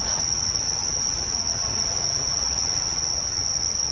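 Crickets singing in one steady, unbroken high-pitched trill, over a low rumble.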